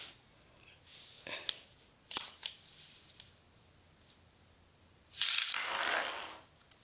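Small magnets clicking together as the stacked magnet projectile is handled and set into the track's rails. Near the end comes a loud scraping rush lasting about a second as the projectile is launched along the magnetic rail track, then a sharp click.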